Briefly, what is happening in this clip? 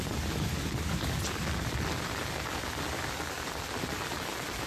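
Steady rain falling on foliage and ground, an even hiss.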